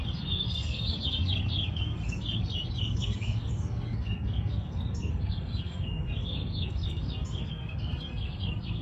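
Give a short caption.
Towa towa seed finches singing: fast, high, repeated chirping phrases that run on with hardly a break, over a low steady background rumble.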